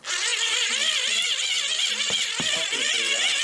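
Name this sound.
radio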